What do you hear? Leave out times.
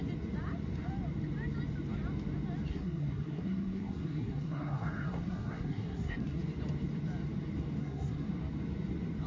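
Steady cabin noise of a Boeing 737 taxiing, its jet engines at low thrust giving an even low rumble, with faint voices in the background.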